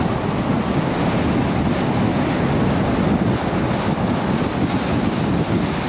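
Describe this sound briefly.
Steady road and wind noise of a vehicle cruising at highway speed: an even rushing hiss over a low tyre rumble.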